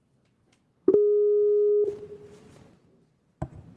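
A single steady telephone line tone, about a second long, starting abruptly about a second in and then fading, as a phone call to a remote speaker is being connected; a sharp click follows near the end.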